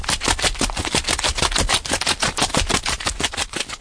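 Footsteps crunching on a gravel mountain path in a rapid, even run of about eight to nine steps a second.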